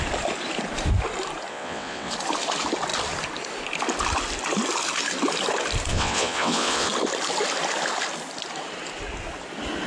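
Small stream running steadily, with scattered splashes and a few low thumps.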